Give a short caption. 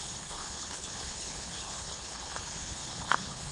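Footsteps on a dirt forest trail over a steady high hum of insects.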